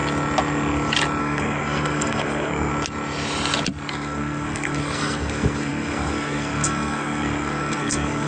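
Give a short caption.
Boat motor running steadily as a low hum with a few held tones, under scattered clicks and knocks from the baitcasting rod and reel being cast and retrieved.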